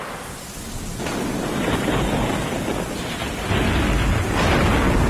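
A steady rush of water, then from about a second and a half in a thunderstorm: rain with deep rolling thunder that grows louder toward the end.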